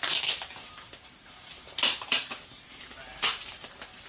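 Handling noise from a trading card being worked out of its paper and plastic holder: a few short rustles and taps, the sharpest about three and a half seconds in.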